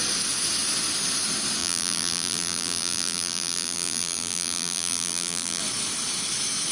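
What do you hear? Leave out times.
Oxy-fuel cutting torch cutting through a steel pipe: a loud, steady hiss from the cutting-oxygen jet blowing through the molten steel.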